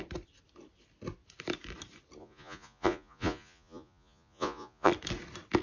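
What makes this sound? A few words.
lace bobbins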